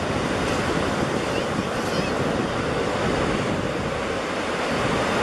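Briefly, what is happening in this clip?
Ocean surf on a beach: a steady wash of breaking waves, with wind buffeting the microphone.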